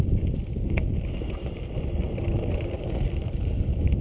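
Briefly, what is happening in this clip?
Giant Boulder 0 29er mountain bike rolling along a dirt singletrack: tyres on loose dirt and the bike rattling over bumps, with wind buffeting the microphone.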